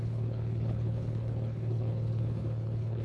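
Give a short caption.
Single-engine piston aircraft's engine and propeller running steadily in cruise flight: a loud, even drone with a strong low hum.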